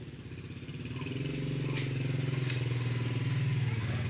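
A motorcycle engine running steadily nearby, growing louder about a second in and then holding at one pitch, with two faint clicks in the middle.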